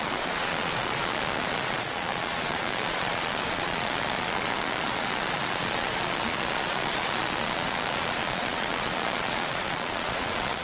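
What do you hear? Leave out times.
Steady rush of shallow river water flowing fast over a flooded causeway.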